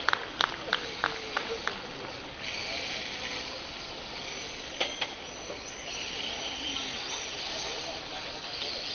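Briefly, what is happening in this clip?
Electric 1/10-scale RC touring cars racing on a track.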